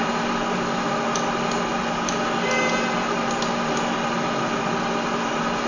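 Steady background hiss from the recording microphone, with a few faint, light computer-mouse clicks spread through it as text on screen is selected.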